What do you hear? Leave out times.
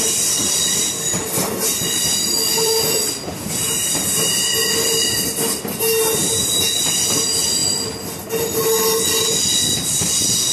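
Steel wheels of a railroad train's cars squealing against the rails: a loud, high-pitched squeal of several steady tones over the rolling rumble.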